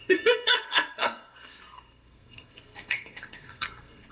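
A short burst of laughter, a quick run of four or five 'ha' pulses, then a few sharp snaps and crackles as cooked crab leg shells are broken apart by hand.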